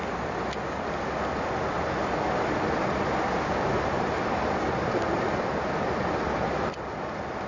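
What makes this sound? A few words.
vehicle road noise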